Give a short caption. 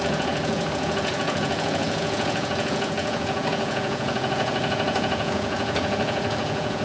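Wall-mounted split air conditioner's indoor unit running: a steady motor hum with several steady tones, and a few light clicks as its plastic panel and louvers are handled.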